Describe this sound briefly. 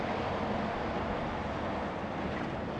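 Semi-trucks driving past on the road.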